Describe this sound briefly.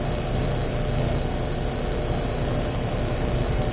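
Fuel dispenser running steadily as petrol is pumped through the nozzle into a scooter's tank, a constant hum and rush.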